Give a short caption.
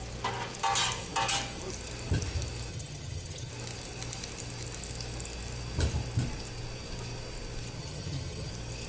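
Egg mixture frying with a gentle sizzle on an electric griddle pan, over a steady low hum. Plastic spatulas scrape and knock against the pan and the rolled omelette now and then, the clearest strokes coming in clusters.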